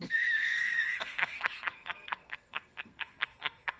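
A man's hearty, open-mouthed laugh: a long high opening cry, then a quick string of short 'ha's, about five a second.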